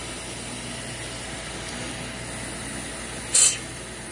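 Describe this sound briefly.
Compressed air hissing steadily from the pneumatic indexer's airline.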